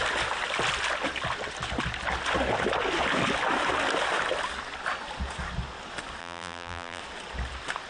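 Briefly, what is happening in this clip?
A shallow rocky stream runs steadily.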